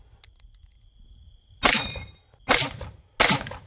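Q Sugar Weasel AR-15 rifle in 5.56 firing three shots, the first just under two seconds in, then one about every three-quarters of a second, in a timed drill on steel targets. A faint ring of struck steel hangs on early on.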